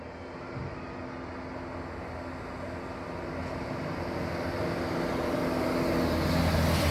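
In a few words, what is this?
bus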